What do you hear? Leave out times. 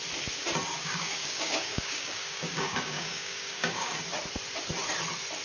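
Grated cauliflower and peas sizzling in a metal pan, with a metal spatula scraping and clicking against the pan as the mixture is stirred.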